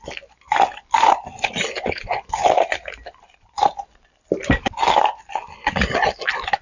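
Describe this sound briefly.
Labrador gnawing kernels off an ear of corn on the cob, crunching and chewing in irregular bursts with brief pauses.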